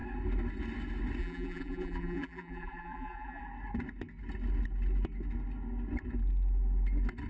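Cabin sound of an HQ Holden race car's straight-six engine running, then a run of sharp knocks and bangs from a head-on collision with another car, about three and a half seconds in. Near the end a loud, low rumble is the loudest sound.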